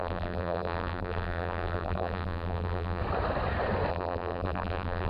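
A steady low rumble with faint voices in the background.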